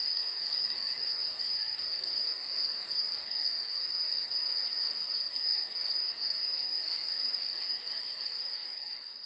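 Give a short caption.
A chorus of night insects chirring in one steady, high-pitched trill.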